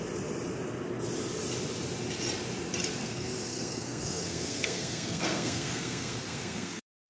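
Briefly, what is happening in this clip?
Flank steaks sizzling on a gas charbroiler grill, a steady hiss that swells louder several times as the meat is moved and turned with tongs.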